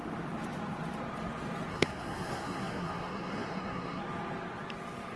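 Steady low hum and hiss of room noise, with one sharp click about two seconds in and a fainter tick near the end.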